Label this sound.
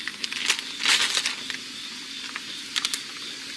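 plastic packet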